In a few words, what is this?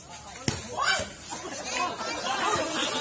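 volleyball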